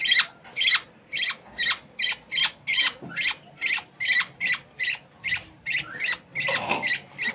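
Budgerigar chick making rapid, repeated short high begging chirps, about two to three a second, while being hand-fed formula through a syringe and tube.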